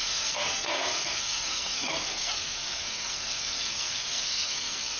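Climbing perch pieces sizzling steadily as they fry in hot oil in an iron kadai, with a few brief knocks in the first two seconds.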